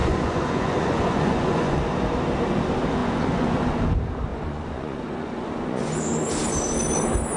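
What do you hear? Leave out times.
Siemens-Duewag light rail car running past close by with a steady rumble of wheels on track.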